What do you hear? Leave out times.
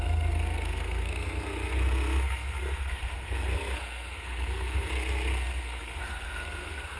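Onboard go-kart engine running at speed, climbing in pitch as the kart accelerates down each straight and falling away when it lifts for the corners, several times over, with a heavy low rumble throughout.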